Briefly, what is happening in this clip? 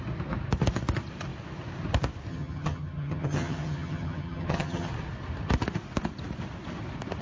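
Fireworks display: a dense barrage of aerial shells bursting, many sharp bangs in quick succession over a continuous rumble of echoing detonations.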